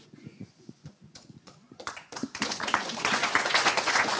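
Audience applause: a few scattered claps, then a spread of clapping rising from about two seconds in.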